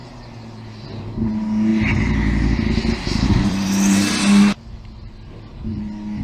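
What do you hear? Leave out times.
BMW M4 GT3 race car's twin-turbo straight-six accelerating hard on track, its pitch climbing through each gear and dropping back at the shifts, across several edited shots.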